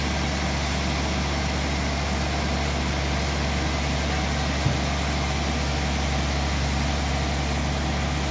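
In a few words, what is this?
sawmill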